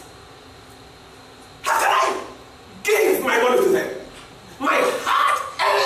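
A man's voice shouting in short loud bursts, starting after about two seconds of quiet; the words are not made out.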